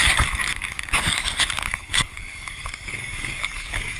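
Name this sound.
ATV engine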